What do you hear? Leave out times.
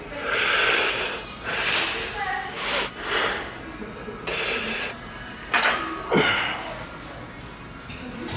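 A man taking a series of hard, forceful breaths, about seven in all, as he braces under a loaded barbell before lifting.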